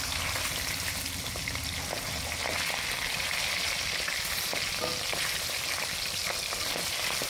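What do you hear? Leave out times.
Fish pieces shallow-frying in hot oil in an aluminium kadai: a steady sizzle full of small crackling pops. A metal spatula turns and scrapes the pieces against the pan.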